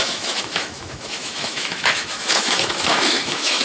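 Large folded paper map being handled and lifted out, the paper rustling with scattered short crackles, more of them in the second half.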